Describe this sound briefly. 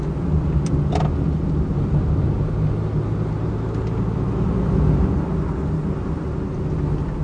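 Car engine running steadily with tyre and road rumble, heard from inside the cabin while driving on a wet road.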